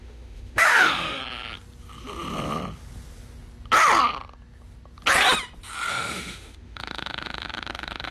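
Small dog snarling and growling over a rubber bone toy in its guard, with three loud outbursts that drop sharply in pitch, about a second in, at four seconds and at five and a half seconds, softer growls between them, and a steady rasping growl that cuts off suddenly near the end.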